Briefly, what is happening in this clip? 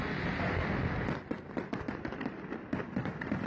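Aerial fireworks display.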